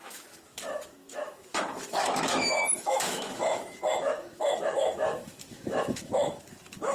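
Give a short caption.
A dog barking repeatedly.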